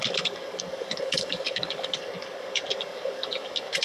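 Typing on a computer keyboard: an irregular run of quick key clicks as a short name is typed, thinning briefly around the middle.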